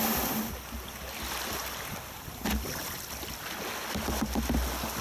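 Shallow wave wash hissing around a sea kayak's hull as it runs up onto a wet sand-and-shingle beach, with wind on the microphone. There is a single knock about two and a half seconds in, then a quick run of knocks and scrapes near the end as the hull grounds on the shingle.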